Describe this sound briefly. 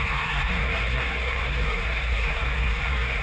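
Rushing airflow over a GoPro mounted on a flying RC glider: a steady, loud wind rush with a deep buffeting rumble. Through it runs a thin whine that slowly wavers up and down in pitch.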